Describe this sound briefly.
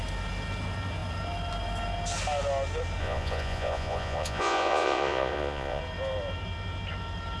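Freight cars rolling past a grade crossing, a steady low rumble under the continuous ringing of the crossing bell.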